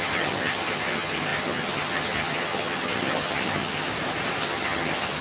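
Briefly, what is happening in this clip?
Steady rain falling: an even hiss dotted all through with frequent sharp taps of single drops landing close by.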